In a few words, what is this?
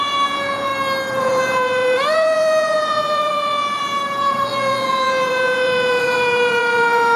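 fire truck siren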